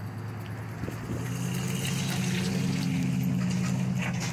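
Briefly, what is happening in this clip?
Engine idling.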